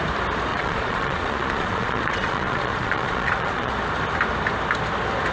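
Steady rain falling, an even hiss, with a handful of sharp ticks from single drops striking the window glass from about halfway through.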